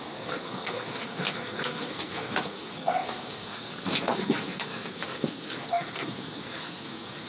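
Dog's claws clicking and ticking irregularly on wooden deck boards as it moves about, over a faint steady high insect chorus.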